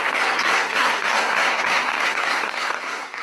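Theatre audience applauding at a curtain call: dense, steady clapping that fades out near the end.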